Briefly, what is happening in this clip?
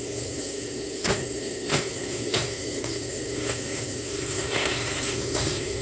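Distant sharp strikes of a blade slashing weeds by hand.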